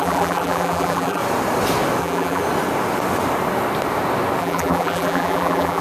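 A steady, even rushing hum of background noise, with a few faint ticks.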